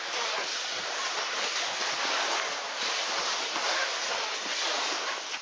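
Skis gliding over glacier snow, a steady hissing scrape with small swells as they slide.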